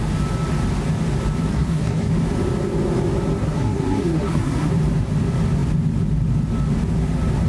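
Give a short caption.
Continuous low rumbling of thunder from a supercell thunderstorm, rolling on without a break and holding a steady loudness.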